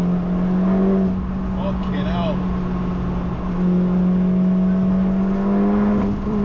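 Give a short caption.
Cabin drone of a Mk7 Golf GTI's turbocharged four-cylinder engine under way at speed.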